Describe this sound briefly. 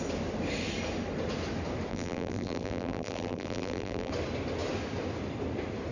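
Passenger train coaches running into a station beside the platform, with a steady rumble and wheels clacking.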